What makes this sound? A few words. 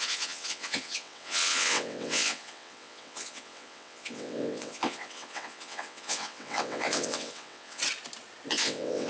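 packing tape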